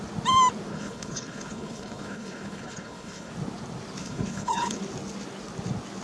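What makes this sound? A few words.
monkey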